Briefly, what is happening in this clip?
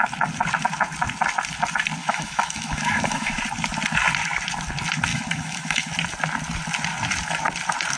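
Underwater recording.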